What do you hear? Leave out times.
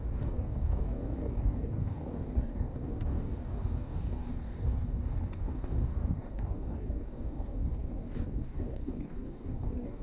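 Mountain bike rolling along a dirt trail: tyres rumbling over the ground with a steady hum, and wind buffeting the microphone.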